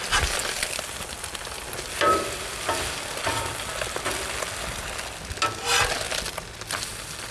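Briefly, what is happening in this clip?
Eggs frying and sizzling on a Blackstone flat-top gas griddle, with scattered sharp clicks of a metal spatula against the steel cooktop.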